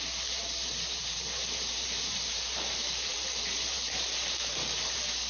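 Steady hiss of food cooking on the stove, with a few faint clicks.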